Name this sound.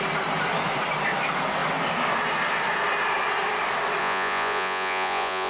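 train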